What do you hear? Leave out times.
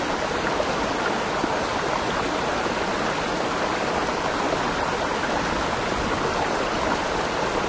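Creek water running through and over a beaver dam.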